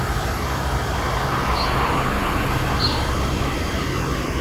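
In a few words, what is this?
bird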